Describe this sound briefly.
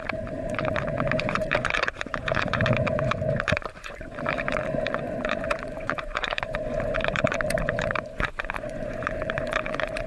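Underwater sound picked up by a camera held below the surface over a coral reef.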